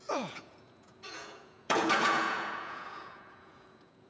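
Sounds of a heavy set on a chest-supported T-bar row machine: a short falling sound just after the start, a smaller burst about a second in, then a loud sudden sound a little under two seconds in that fades away over about a second.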